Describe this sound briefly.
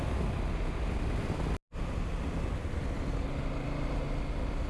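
Adventure motorcycle riding along an open road: steady engine and road noise with heavy wind rush.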